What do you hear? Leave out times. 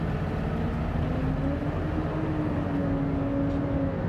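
Diesel engines of farm tractors running as they drive past one after another.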